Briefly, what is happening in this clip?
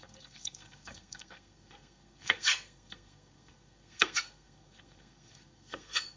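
Chef's knife slicing through shiitake mushrooms and striking a plastic cutting board.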